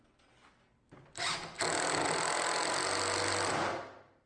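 Cordless impact driver driving a screw through a 2x4 cleat into a pine 2x6 desktop: a short burst about a second in, then about two seconds of steady, loud running that dies away near the end.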